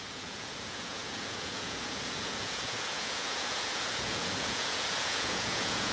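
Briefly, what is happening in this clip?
A waterfall's steady rush of falling water, growing slowly louder.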